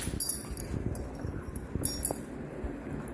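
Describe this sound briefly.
Dogs' collar tags clinking and jingling in short clusters as a Weimaraner and a German shepherd wrestle and tug a toy, with soft thumps of their bodies shifting on a wooden floor.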